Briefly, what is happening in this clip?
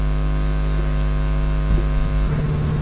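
Steady electrical mains hum, a low buzz with many even overtones.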